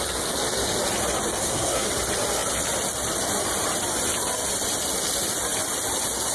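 Fountain water splashing steadily into its stone basin.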